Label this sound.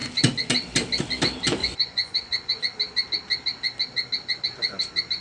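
frog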